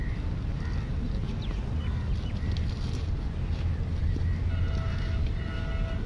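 Open-air field ambience: a steady low wind rumble with faint distant bird calls, including a longer repeated call about four and a half seconds in. A single sharp click sounds right at the start.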